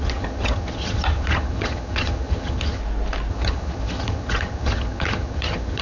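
A deck of tarot cards being shuffled by hand: a steady run of sharp card clicks and snaps, several a second.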